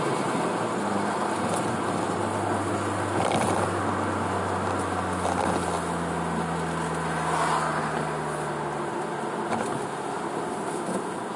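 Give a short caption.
The 1.6-litre turbo four of a Hyundai Veloster Turbo running at low revs through its Magnaflow 12886 aftermarket exhaust in light town driving, its note shifting in pitch with the throttle.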